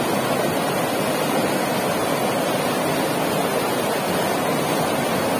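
River rapids rushing over rocks: a steady, unbroken water noise.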